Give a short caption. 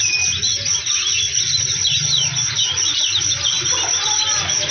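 Small caged songbird twittering softly in quick, scratchy notes (ngeririk), over a steady high-pitched pulsing trill.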